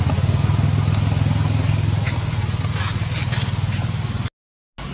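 Steady low hum, with a few faint high chirps partway through; the sound drops out completely for about half a second just after four seconds in.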